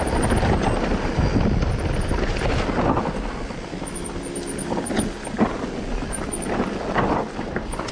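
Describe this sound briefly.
Mountain bike descending a dry dirt trail: a noisy rumble and rattle of tyres and bike over rough ground, with wind on the microphone.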